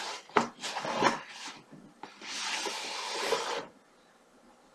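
Cardboard packaging rubbing and scraping as a box is opened, with several short scrapes, then a longer scraping slide of a little over a second as a hardcover book is pulled out of the box.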